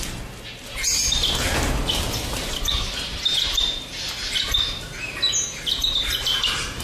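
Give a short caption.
Many small cage birds chirping and calling together, with wings fluttering as some fly about inside their cages.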